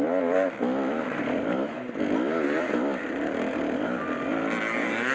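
Beta 250 dirt bike engine running under throttle, its pitch rising and falling repeatedly as the rider blips and rolls off on a rough trail.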